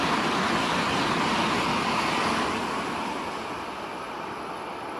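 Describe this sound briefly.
Tokaido Shinkansen train passing through the station at speed without stopping.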